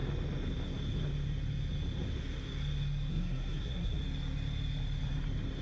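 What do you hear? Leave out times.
Fishing boat's engine and longline hauler running steadily while the line is hauled in over the rail roller. There is a low rumble, a low hum that drops out briefly a few times, and a steady high whine.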